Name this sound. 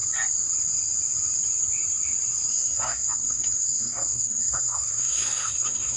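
insects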